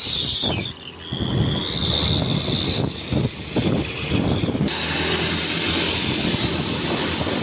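Daihatsu Gran Max pickup's exhaust fitted with a homemade whistle tip, made from bicycle handlebar clamps, a bolt and old radiator hose, giving a jet-like whistle over the engine's rumble as the engine is revved. The whistle falls in pitch about half a second in, then climbs slowly, turns louder and hissier about four and a half seconds in, and falls again near the end.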